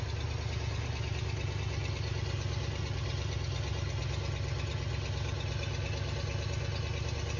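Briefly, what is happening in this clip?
Rebuilt Ford 360 FE V8 in a Dentside pickup, running continuously.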